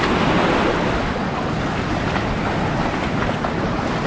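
Small sea waves washing steadily against the shoreline, with wind rumbling on the microphone.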